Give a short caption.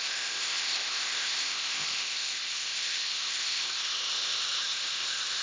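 Electric angle grinder running continuously against the steel of a railroad-track anvil, its pitch dipping and rising as the wheel bears into the metal.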